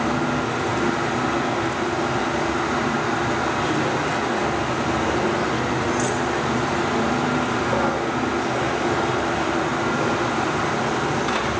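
Steady rushing drone of a Hawk jet flight simulator's engine and airflow sound, with faint steady hums beneath it.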